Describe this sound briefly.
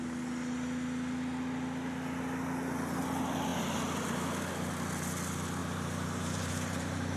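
Heavy truck's diesel engine running past with a steady note, over the hiss of tyres on a wet road.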